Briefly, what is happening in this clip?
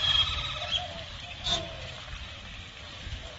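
Onions, mushrooms and sausages being stirred in a cast-iron skillet on a grill: a few sharp clinks of the utensil against the pan over a faint sizzle.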